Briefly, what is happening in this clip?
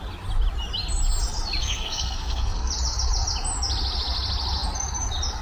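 Small woodland songbirds singing.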